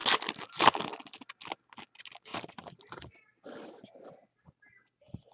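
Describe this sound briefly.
Foil trading-card pack wrappers torn open and crinkled by hand, in three spells of crackling with quiet gaps between.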